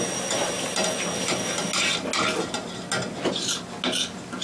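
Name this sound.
stirring spoon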